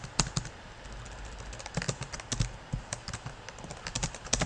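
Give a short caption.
Typing on a computer keyboard: irregular bursts of keystrokes with short pauses between them.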